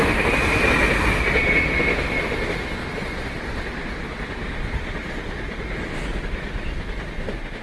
Birdsong sound, Cicadas sound, Traffic Sound, Trains traveling through